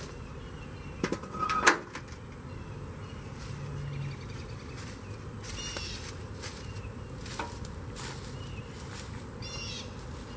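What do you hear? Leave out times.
Honeybees buzzing around an open hive, individual bees droning briefly as they fly past.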